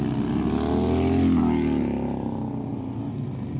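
Small stunt motorcycle's engine revving as the rider holds a wheelie. Its pitch climbs to a peak about a second in, then eases off.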